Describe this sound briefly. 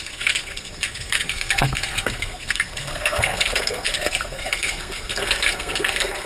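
Underwater ambient crackle heard through a GoPro's waterproof housing: a dense, irregular stream of fine clicks.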